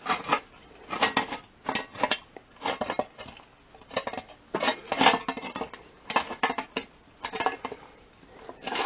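Steel pliers clinking and scraping on the thin sheet-steel edge of a small shovel blade as the worn, bent-over edge is bent back straight. The sound comes as irregular clusters of sharp metallic clicks.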